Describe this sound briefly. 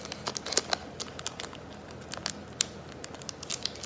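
Small foil seasoning packet from instant chicken ramen crinkling with irregular crackles as it is handled and torn open by hand.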